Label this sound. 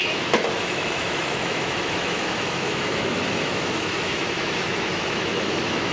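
cooking wok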